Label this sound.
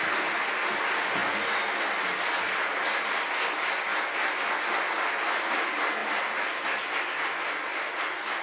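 applause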